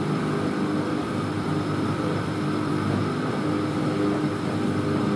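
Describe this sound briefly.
Electric railway train running along elevated track, heard from inside the car: a steady rolling rumble of wheels on rail with a low, steady hum.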